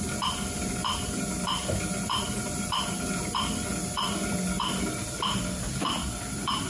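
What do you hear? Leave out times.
Metronome ticking steadily at about 100 beats a minute, the pace for pedalling a cycle ergometer at 50 RPM, with a faint steady hum underneath.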